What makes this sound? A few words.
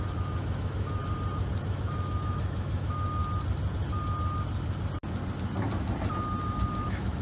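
wheel loader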